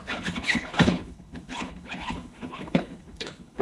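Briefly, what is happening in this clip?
Motorcycle front fork tube being pushed up through the triple clamp by hand: a run of short, uneven scrapes and squeaks of metal sliding in the clamp.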